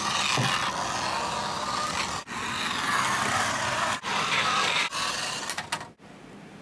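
A remote-control toy car driving across carpet: a steady motor noise that breaks off abruptly several times. A quick run of sharp clicks comes about five and a half seconds in, and the noise stops soon after.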